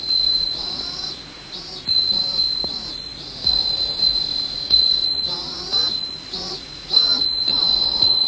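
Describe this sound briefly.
Chorus of insects.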